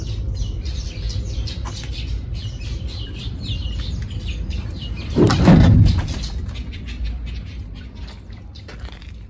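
Small birds chirping repeatedly in the background over a low rumble. About five and a half seconds in comes a single loud thump with a scrape that dies away over about a second.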